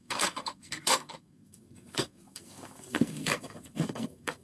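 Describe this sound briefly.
Parts of a rusty cast-iron Sears 3½-inch bench vise being handled and taken apart by hand: irregular metal clinks, knocks and scrapes as the sliding jaw and lead screw are moved and set down and a screwdriver works against the screw.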